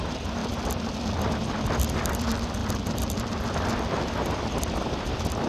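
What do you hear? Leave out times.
Wind buffeting the microphone of a camera on a moving bicycle, over a steady low rumble from the ride, with frequent small clicks and rattles from the bike.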